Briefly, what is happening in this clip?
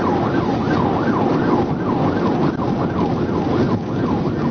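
Police car siren on a rapid yelp.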